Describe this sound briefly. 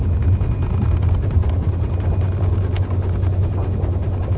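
A steady low rumble, with faint scattered mechanical clicks and creaks over it.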